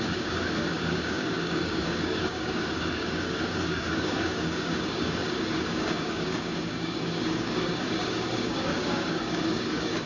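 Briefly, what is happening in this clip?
Automatic chapati-making machine running with a steady mechanical hum and a few faint clicks.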